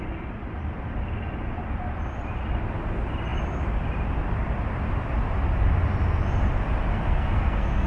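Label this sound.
traffic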